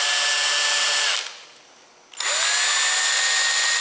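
Ryobi cordless drill spinning a right-angle drill attachment with no load: a steady whine that stops with a click about a second in. After about a second of quiet it starts again, its pitch rising quickly and then holding steady.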